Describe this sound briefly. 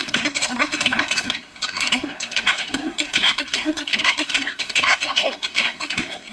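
Water poured from a plastic jug into the head of a hand pump to prime it, giving a dense, uneven scratchy splashing and rattling.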